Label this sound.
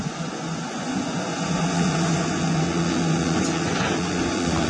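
RC excavator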